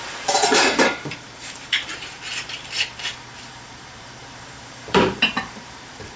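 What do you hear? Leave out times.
Spinach and mushrooms frying in a lidded frying pan.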